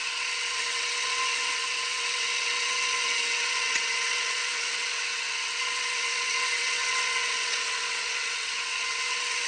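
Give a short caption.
A high-speed electric power tool running at a steady high-pitched whine.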